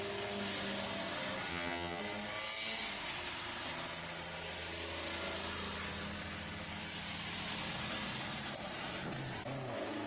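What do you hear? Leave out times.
Road traffic on a wet road: several cars and a truck pulling away and passing, their engine notes rising as they accelerate, over a steady hiss of tyres on wet tarmac.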